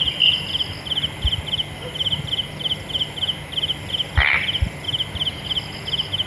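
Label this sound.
insects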